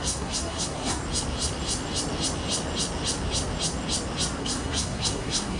都蘭村, Donghe Township - Cicadas and Frogs
Cicadas sound, Frogs sound, Traffic Sound
Zoom H2n MS+ XY